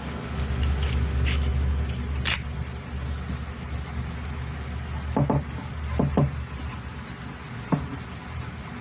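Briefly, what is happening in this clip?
Wooden wheel clamps being set and tightened on threaded rods: scattered clicks and knocks of wooden wheels, washers and wing nuts.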